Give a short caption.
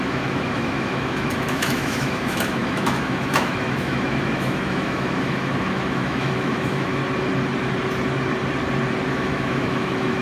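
Steady machine hum holding several fixed tones.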